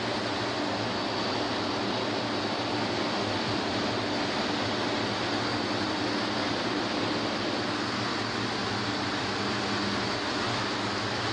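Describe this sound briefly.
Steady, loud machine noise of a running E60-H comber and its gear drive, with a low hum and a thin high whine over an even rushing din.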